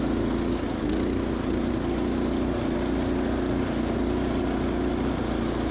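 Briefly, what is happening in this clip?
Predator 212 single-cylinder four-stroke engine on a Craftsman GT5000 riding mower running at a steady speed, holding an even pitch as the mower drives along a gravel trail.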